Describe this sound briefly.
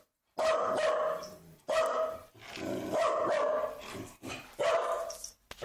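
Dog barking loudly and repeatedly.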